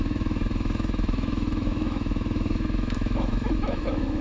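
Honda CRF250L's single-cylinder engine running steadily as the dual-sport bike rides across a leaf-covered forest floor, heard from the rider's helmet camera.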